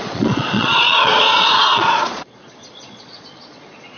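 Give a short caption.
Bear cubs up a tree crying.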